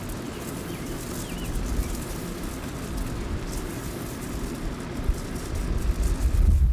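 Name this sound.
wind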